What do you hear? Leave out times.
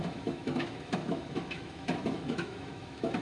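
Miele PT 5136 tumble dryer running a drying cycle: a steady hum from the motor and fan.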